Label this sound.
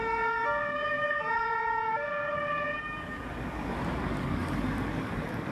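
emergency siren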